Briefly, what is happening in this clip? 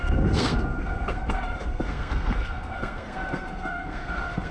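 Japanese level crossing alarm bell ringing steadily.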